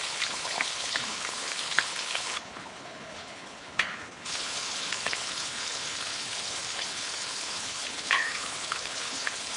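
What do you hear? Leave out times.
Marinated chicken pieces deep-frying in hot oil in an iron kadai.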